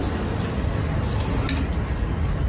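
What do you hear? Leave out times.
Eating sounds: scattered wet clicks and smacks of chewing and of fingers mashing rice with curry, over a low steady hum.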